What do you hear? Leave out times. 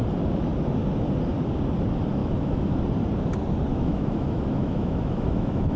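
Steady low rumble of wind buffeting the microphone over rushing, churning river water.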